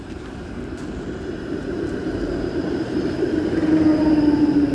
Sound effects > Vehicles
A tram passing by in Tampere, Finland. Recorded on an iPhone 16's built-in microphone. This clip is recorded for the COMP.SGN.120 Introduction to Audio and Speech Processing course project work in Tampere University.